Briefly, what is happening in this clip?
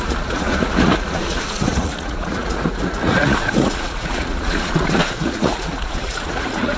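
Gusting wind buffeting the microphone, over choppy water washing against the pier.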